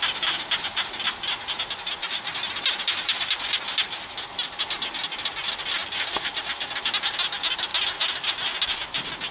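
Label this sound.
animal chorus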